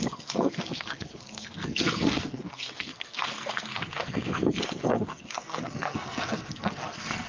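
Footsteps splashing and sloshing through shallow running water, in irregular strokes a few times a second.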